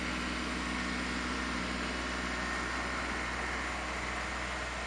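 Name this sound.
tractor engine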